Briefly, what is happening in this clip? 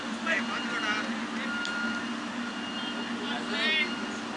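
Open-field background with a steady low hum and a faint beeping tone that repeats on and off.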